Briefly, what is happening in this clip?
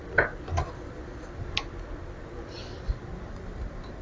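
Light metallic clicks as a top compression ring is worked by hand into its groove on a small-block Chevy piston. The clicks come singly and irregularly.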